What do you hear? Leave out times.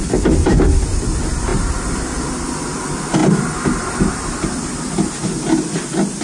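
A stiff cardboard template being handled and pulled out from a truck footwell.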